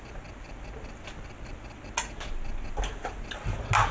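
Kitchen handling noises: scattered light clicks and knocks over a low background hum, with a few sharper knocks close together near the end.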